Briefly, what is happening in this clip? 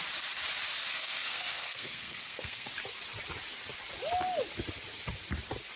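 Steady hiss of a thin waterfall's water falling over a rock overhang and splattering on the rocks below, with scattered light clicks of footsteps on rock.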